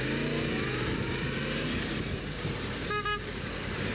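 Sport motorcycle engine running under wind and road rush, its revs falling and rising in the first second or so, with a brief horn toot about three seconds in.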